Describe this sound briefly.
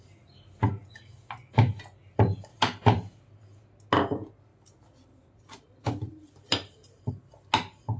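Wooden rolling pin rolling out dough on a round wooden board, the pin and board knocking in a dozen or so short, irregular wooden knocks.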